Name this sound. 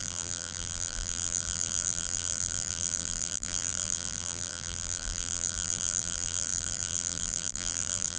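fidget spinner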